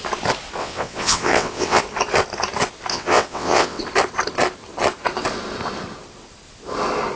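Close-miked mouth sounds of someone chewing a mouthful of creamy carbonara spaghetti: rapid wet smacking clicks that die away about six seconds in, followed by a brief softer noise near the end.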